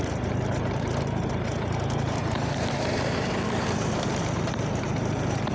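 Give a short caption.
A road vehicle's engine running steadily at cruising speed as it drives along, with a constant low hum and wind rushing over the microphone.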